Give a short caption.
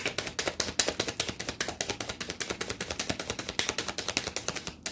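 Oracle cards being shuffled by hand.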